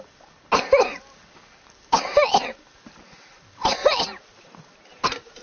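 A person coughing: four coughs about a second and a half apart, the last one shorter.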